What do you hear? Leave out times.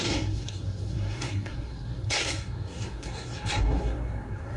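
A deck of tarot cards being shuffled by hand.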